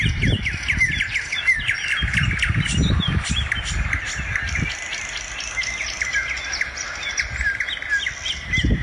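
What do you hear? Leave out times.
Several small birds chirping and singing continuously in quick, repeated trills.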